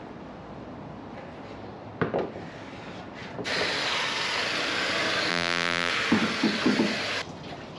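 A garden hose spray nozzle spraying water for about four seconds, starting and stopping abruptly. A single knock comes a little before it.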